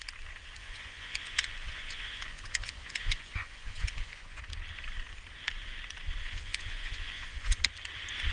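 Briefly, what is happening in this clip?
A Giant Reign full-suspension mountain bike running fast down a dry dirt trail, heard from the rider's helmet: wind buffeting the microphone in low rumbling gusts, a steady hiss of tyres on loose dirt, and frequent sharp knocks and rattles as the bike hits bumps and landings.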